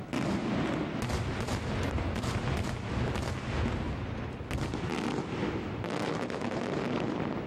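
Aerial fireworks display: a rapid barrage of shell bursts and bangs, several a second, over a continuous rumble. A rising whistle sounds near the end.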